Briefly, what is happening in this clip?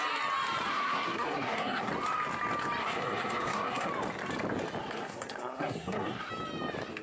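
Many voices from softball players and spectators shouting and cheering over one another, with several long held yells.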